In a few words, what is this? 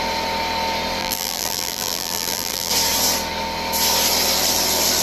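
texture sprayer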